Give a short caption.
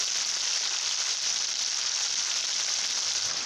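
Ridge gourd pieces and masala sizzling in hot oil in a pan, a steady hiss, with a few light scrapes of a spatula.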